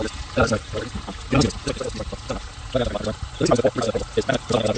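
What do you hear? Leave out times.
Sped-up, choppy sound of used cooking oil pouring through a cloth sheet filter into a barrel: a rapid, garbled liquid patter.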